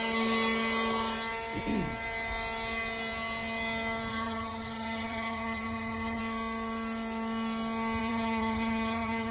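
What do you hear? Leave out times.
Ryobi One+ 18-volt brushless cordless leaf blower running steadily: a constant whine from its impeller fan over the rush of blown air.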